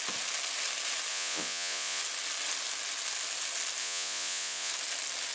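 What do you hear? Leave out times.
Sliced okra frying in oil in a nonstick pan, a steady sizzle as it is stirred with a plastic spoon, the dish nearly done and browning.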